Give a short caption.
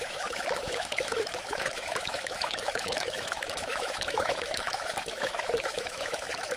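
Steady trickling of running water, even and unbroken.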